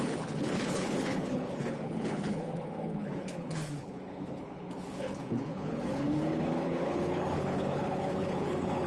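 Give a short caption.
Orion V transit bus with a Cummins M11 diesel and Allison World B400R automatic transmission under way.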